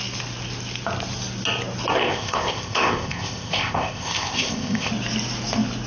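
Wooden spatula stirring crab in coconut milk in a metal wok, with irregular scrapes and knocks against the pan every half second or so over a faint simmering sizzle.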